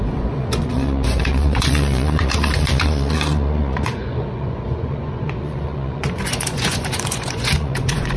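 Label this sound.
plastic packaging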